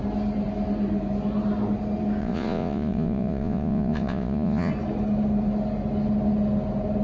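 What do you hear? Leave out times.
Steady machine hum from a refrigerated food display case, a low drone with a fainter higher whine over it. Scattered light clicks and clinks of tableware are heard over the hum.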